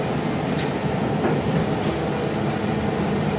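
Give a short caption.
Inside the cabin of a Volvo B5TL double-decker bus under way: the Volvo D5K-240 four-cylinder diesel runs steadily, with road and body noise.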